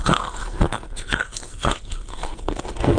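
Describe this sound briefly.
Crushed ice being bitten and chewed right at a clip-on microphone: a quick, irregular run of sharp cracks and crunches.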